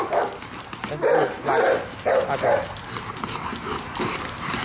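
Young Rottweilers barking in play while tugging at a hanging tire: a few short barks about a second in, then quieter.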